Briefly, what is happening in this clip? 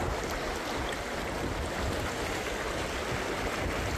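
Small ocean waves washing and splashing over a low rocky shore: a steady rush of surf with no break. Wind buffets the microphone underneath it as a low, gusty rumble.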